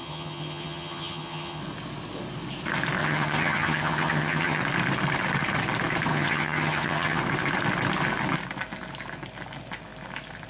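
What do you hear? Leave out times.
Ramen broth with soft tofu boiling in a cast-iron pan over a gas burner: a steady bubbling hiss.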